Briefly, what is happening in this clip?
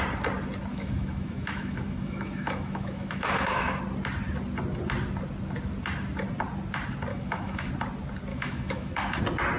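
Small screwdriver turning the screws of a DL201F fingerprint door lock's metal faceplate: scattered small metallic clicks and taps.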